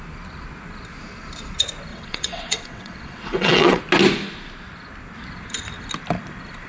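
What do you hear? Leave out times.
Small metallic clicks and light scrapes of stainless lock wire being handled and fed through the oil filter's safety-wire hole.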